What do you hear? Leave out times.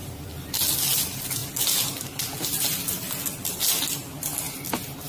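Small pieces of bar soap broken and stirred by hand on a plastic sheet. Irregular short snaps and rustles, with the plastic crinkling under the hand.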